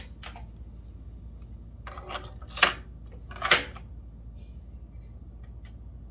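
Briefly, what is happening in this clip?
Sharp mechanical clicks and clunks from a JVC KD-A55 cassette deck as its cassette door is opened and shut and its transport keys are pressed.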